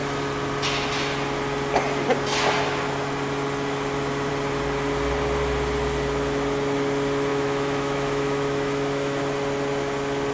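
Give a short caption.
A large forklift's engine runs under load over a constant machine drone, swelling in pitch and level a few times as it carries a heavy hot steel blank.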